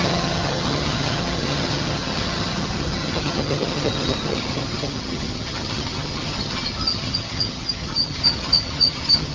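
A passing train, most likely a Metra commuter train, with its rumble and wheel noise fading steadily as it moves away. From about six and a half seconds in, a run of short high pings repeats about three times a second.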